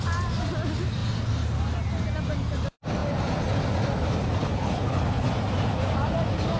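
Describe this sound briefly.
Fairground crowd chatter, many overlapping voices over a steady low rumble.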